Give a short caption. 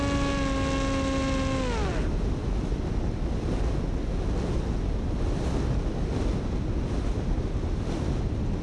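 Electric motor and propeller of an FPV racing wing whining steadily from the onboard camera.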